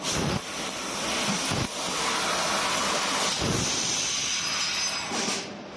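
Compressed-air assist gas hissing loudly through the cutting-head nozzle of a fiber laser cutter cutting sheet steel. The hiss comes on suddenly just after the start and cuts off sharply about five and a half seconds in.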